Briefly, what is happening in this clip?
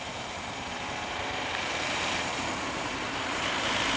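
Road vehicles' engines idling.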